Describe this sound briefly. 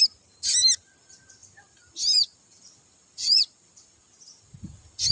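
Male olive-backed sunbird calling.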